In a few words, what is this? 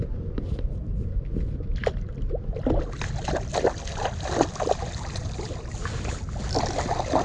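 fish splashing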